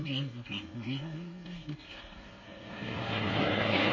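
Birds chirping in a quick series, a short call repeated about three times a second, over a lower wavering tone. From about three seconds in, a truck engine grows louder as it approaches.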